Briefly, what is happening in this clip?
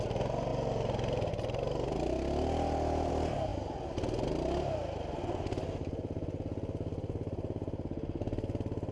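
Coleman CT200U mini bike's small single-cylinder four-stroke engine running under throttle while being ridden, its note rising and falling with the throttle.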